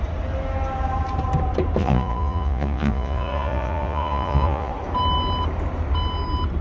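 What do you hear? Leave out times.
Porsche Cayenne power tailgate opening: a sharp latch click.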